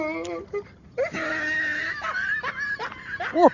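A man laughing in a wavering, quavering voice, then a long breathy laugh, with a short rising-and-falling vocal sound near the end.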